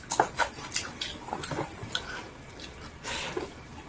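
Close-up wet chewing and lip-smacking of people eating fried fish with their hands: a run of short, irregular smacks and clicks, with a slightly longer noise about three seconds in.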